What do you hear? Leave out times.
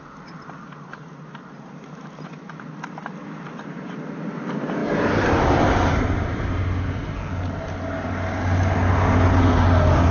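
Road traffic passing close by.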